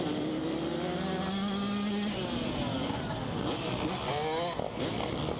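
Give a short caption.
Yamaha YZ125 two-stroke dirt bike accelerating hard away from a race start, its pitch climbing and dropping back several times as it shifts up through the gears, with other dirt bikes revving around it.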